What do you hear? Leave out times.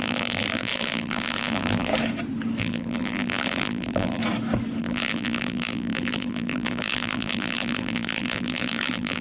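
Hands unpacking a traveler's notebook set on a wooden table. Cardboard and paper packaging rustles, slides and scrapes, with small clicks and a couple of knocks against the table, over a steady low hum.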